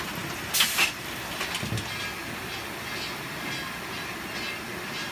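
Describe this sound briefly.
Conveyor and palletizing machinery running with a steady mechanical din.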